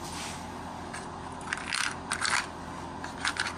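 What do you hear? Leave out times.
Plastic push-in retainer clips being handled and fitted into the underside of a car's front bumper cover: scattered small clicks and rattles.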